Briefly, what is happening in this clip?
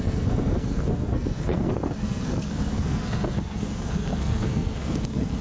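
Wind buffeting the microphone on an open boat, over water rushing and slapping along the hull.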